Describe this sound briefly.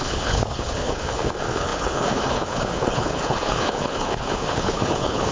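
Steady rushing noise, even and unbroken.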